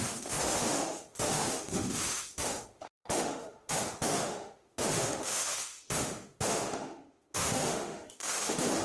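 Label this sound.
fireworks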